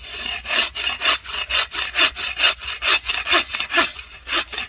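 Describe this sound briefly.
Folding bow saw cutting through a fallen log with rapid back-and-forth strokes.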